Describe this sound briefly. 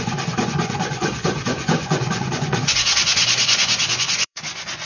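A wooden knife handle slab being sanded by hand on a sheet of sandpaper.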